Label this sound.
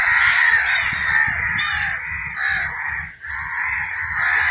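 bird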